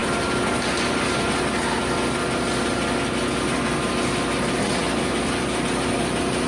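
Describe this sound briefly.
YBX-2113 drum wood chipper line running: a loud, steady machine hum.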